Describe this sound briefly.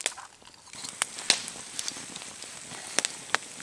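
Wood campfire crackling.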